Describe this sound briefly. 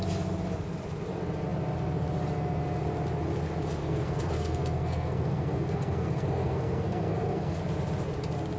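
Hino Blue Ribbon II city bus with a five-speed manual gearbox, heard from inside the cabin while driving: the engine runs steadily under load.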